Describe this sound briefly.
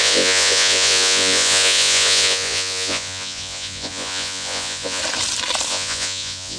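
Fish and chillies sizzling and simmering in a blackened metal pot over a wood fire, with a wooden spoon knocking and scraping against the pot as the fish is lifted out.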